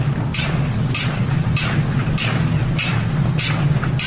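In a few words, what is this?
spatula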